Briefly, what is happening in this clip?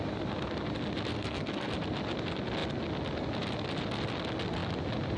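Sea-Doo personal watercraft engine running under way on a river.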